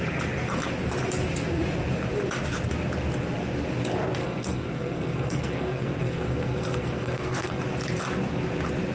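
A cardboard box of custard powder and its inner paper packet being handled and torn open: scattered sharp crinkles and clicks over a steady low hum.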